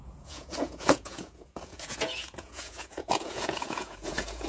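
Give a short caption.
A knife cutting through packing tape on a cardboard box and the box being opened, with sharp taps, scraping and cardboard rustling.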